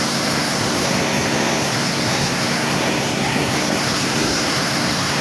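Waterfall pouring down a rock face into a plunge pool: a steady, loud rush of falling water.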